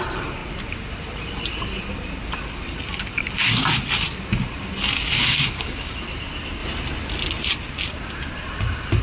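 Terracotta tiles clattering and scraping against each other as they are handled, in two short bursts, followed by a few soft knocks as a tile is set onto wet mortar.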